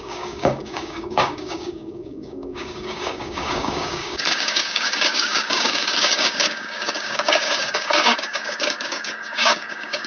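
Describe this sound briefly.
A cloth tablecloth being unfolded, shaken out and smoothed across a table by hand.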